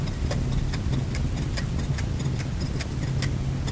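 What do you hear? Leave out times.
Regular, even ticking over a steady low hum.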